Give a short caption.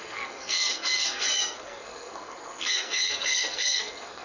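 Several wild birds calling and singing: short whistles, chirps and gliding notes, over a steady background hiss.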